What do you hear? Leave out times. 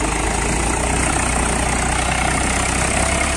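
Eicher 380 tractor's diesel engine running steadily under load, driving a rotavator through wet paddy mud.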